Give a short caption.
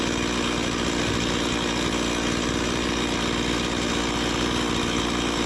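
Chainsaw engine running steadily at one even speed, without revving or cutting.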